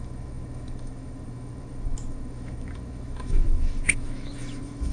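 A handful of faint, scattered clicks of a computer mouse at a desk, over a faint steady hum.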